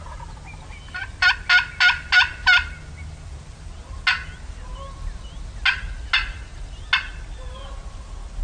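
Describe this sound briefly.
Turkey cutting.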